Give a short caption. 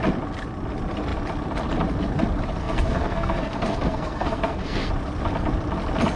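Motorcycle engine running steadily at low speed on a gravel road, with tyre noise and scattered small clicks from the loose surface.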